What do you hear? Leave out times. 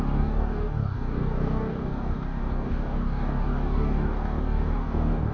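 Motorcycle engine running as the bike is ridden along at low speed. Its note drops and picks up again several times with the throttle.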